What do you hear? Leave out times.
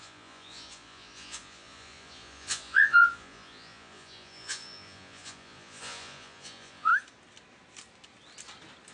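Plastic cylinder twisty puzzle being turned by hand.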